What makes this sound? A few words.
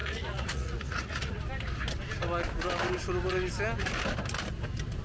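airplane cabin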